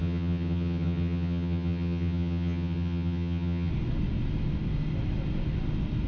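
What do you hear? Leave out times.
Steady cabin noise of a Boeing 777-200LR on approach, heard from a window seat: the low rumble of its GE90 turbofans and the airflow.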